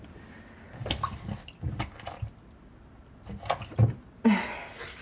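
Microfibre cloth wiping and soaking up standing water from the filter sump at the bottom of a dishwasher tub, in scattered soft wet rubs and squishes.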